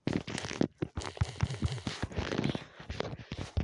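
Fingers tapping on a phone's touchscreen keyboard close to the microphone: a run of quick, irregular clicks mixed with rustly handling noise.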